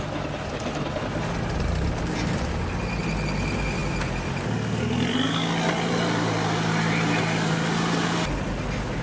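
Off-road vehicle engines running under load as a vehicle stuck in a swamp is pulled out on a tow strap, with an engine note rising about four and a half seconds in.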